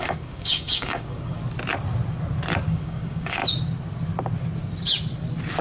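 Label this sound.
knife chopping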